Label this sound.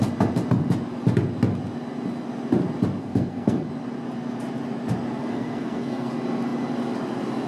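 foam board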